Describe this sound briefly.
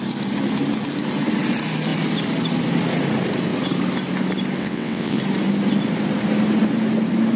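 Street traffic close by: motorcycle and car engines running and passing.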